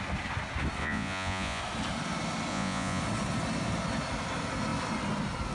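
Volvo wheel loader's diesel engine running steadily as the machine pushes soil with its bucket.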